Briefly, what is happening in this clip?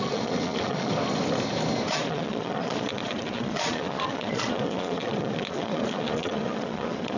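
Electric train running, heard from inside the cab: a steady rumble of wheels on rail with irregular sharp clicks and clacks as the wheels pass over rail joints and points.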